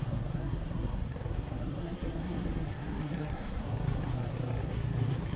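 Royal Enfield 350's single-cylinder engine running steadily at low speed in city traffic, recorded from the bike itself. Its note rises a little about one and a half seconds in.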